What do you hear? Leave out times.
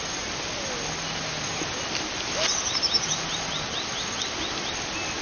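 Steady high-pitched drone of an insect chorus. Over it come two sharp short chirps.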